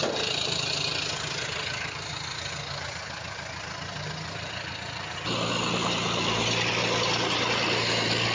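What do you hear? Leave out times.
Heavy earthmoving machines' diesel engines running, rising and falling in pitch as they rev, with a few sharp clanks.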